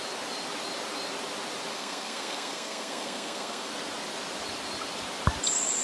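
Steady, even outdoor background hiss with no distinct source. A short click comes about five and a half seconds in, and a high steady tone starts just before the end.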